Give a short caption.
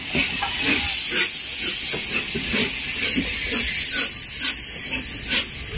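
Gresley A3 Pacific steam locomotive Flying Scotsman passing at low speed.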